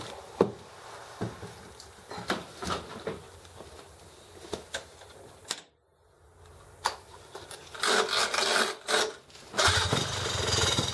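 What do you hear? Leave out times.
A 1971 Ski-Doo TNT 292 snowmobile's 292 cc two-stroke engine is started. Knocks and a few short bursts of cranking come first.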